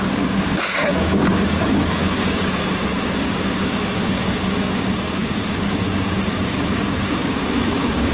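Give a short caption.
Kobelco SK200 excavator's diesel engine running steadily under load as the bucket works in a rushing, stony river, with the rush of water and a few brief knocks.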